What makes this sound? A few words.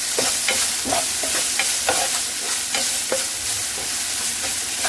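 frying pan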